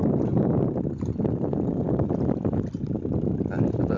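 Wind buffeting the microphone: a loud, steady low rumble that rises and falls in level.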